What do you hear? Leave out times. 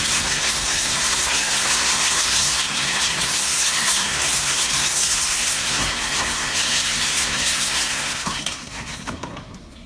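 Kitchen tap running into a plastic bowl of cabbage leaves in a stainless steel sink, with water splashing as the leaves are rinsed by hand.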